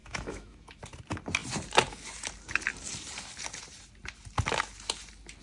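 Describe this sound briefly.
A small metal blade scraping and chipping the crumbly outer layer off a large block of moka clay: irregular scrapes and small cracks as flakes break away, with a couple of short pauses.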